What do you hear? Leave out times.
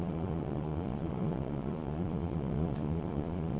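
Steady road and tyre noise inside the cabin of a 2024 Tesla Model 3 Performance cruising on Full Self-Driving; being electric, it gives no engine sound, only a low, even rumble.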